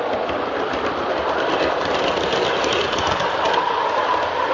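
G scale garden model train running on its track, heard from on board: a steady rolling rattle of wheels on the rails, with quick clicking over the rail joints. A thin steady whine comes in about three and a half seconds in.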